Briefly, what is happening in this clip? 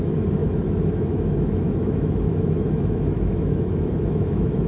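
Airbus A320 cabin noise in flight: a steady, low rumble of engines and airflow heard from inside the passenger cabin.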